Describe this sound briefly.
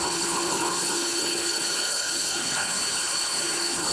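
CNC milling machine cutting aluminium with a three-flute cobalt end mill: a steady high spindle whine and cutting hiss.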